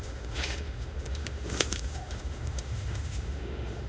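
A leather handbag being handled: a few rustles and light clicks of its metal hardware over a steady low rumble.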